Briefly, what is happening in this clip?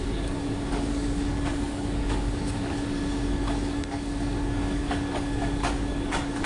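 Steady machinery hum: a constant drone with one strong held tone over a low rumble, with scattered sharp clicks and knocks.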